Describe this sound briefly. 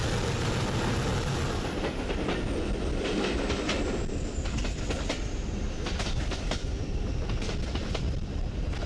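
English Electric 16CSVT V16 diesel engine of a Class 50 locomotive working hard under full power just ahead, with wheels clattering over the rail joints, the din echoing in a tunnel.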